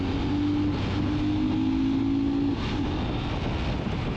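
Royal Enfield Scram 411 motorcycle's single-cylinder engine running steadily under way, its pitch shifting up and down a little, over a steady rush of road and wind noise.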